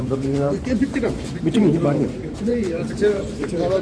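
Indistinct voices of people talking, the words not made out.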